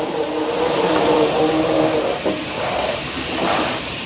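Small electric motor of a remote-controlled toy train running with a steady whine, with a short knock about two and a half seconds in.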